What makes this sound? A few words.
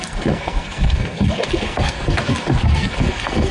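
water lapping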